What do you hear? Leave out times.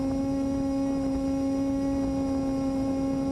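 Steady drone of an FPV plane's electric motor and propeller, heard over the video link's audio.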